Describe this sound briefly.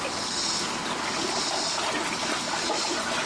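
Dogs moving about and playing on a wooden deck: paw steps and scuffling on the boards.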